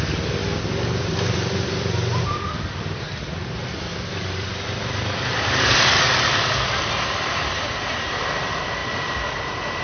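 A motor vehicle's engine passes close by and fades away over the next few seconds. A second vehicle goes past about five and a half seconds in, over steady street traffic noise.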